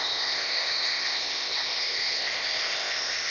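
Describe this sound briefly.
Handheld sandblaster blasting abrasive against a rusty metal sign base.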